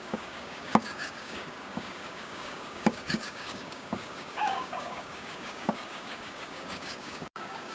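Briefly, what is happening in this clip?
A broad knife blade scraping the scales off a large fish.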